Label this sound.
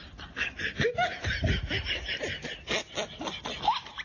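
laughter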